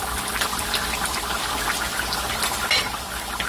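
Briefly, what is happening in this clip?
A pot of beef tripe in spiced broth boiling on a stove: a steady bubbling hiss with many small pops.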